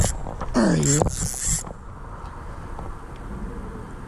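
Spinning reel being worked against a hooked fish. There are two short hissing bursts, one at the start and one just before the two-second mark, and a short grunt-like exclamation about a second in; the last two seconds are quieter.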